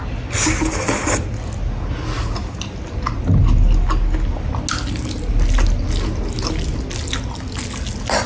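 Close-miked eating of cheese masala Maggi noodles: a slurp about half a second in, then wet chewing, with a dull thump about three and a half seconds in. A few light clicks of the fork on the plate come near the end.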